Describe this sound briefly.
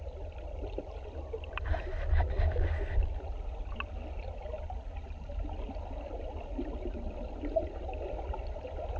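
Waterfall whitewater roaring.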